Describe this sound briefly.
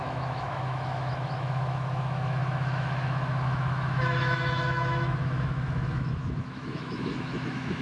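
WDP4 diesel-electric locomotive (EMD two-stroke engine) running under power as it hauls an express train at speed, with a steady, loud engine drone.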